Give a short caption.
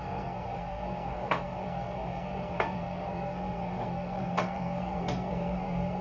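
Stepper motors of a 3D-printed six-axis robot arm running as its joints move.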